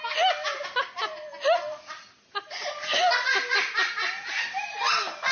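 A person laughing hard in rapid repeated bursts, breaking off briefly about halfway through and then starting up again.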